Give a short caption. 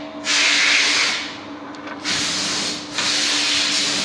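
Steady, loud machine-shop hiss with a faint hum, broken by a few sudden cuts.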